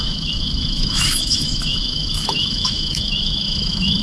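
Steady, high-pitched chorus of crickets and other insects trilling, with a few faint clicks.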